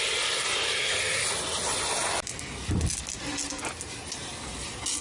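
Garden hose spray nozzle running water into a plastic bucket of soap, a steady hiss that stops suddenly about two and a half seconds in. After it come scattered knocks and clicks.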